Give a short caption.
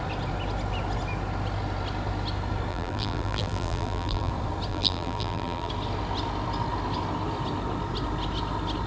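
Scattered short bird chirps over a steady low rumble from a distant narrow-gauge train hauling a rake of wagons.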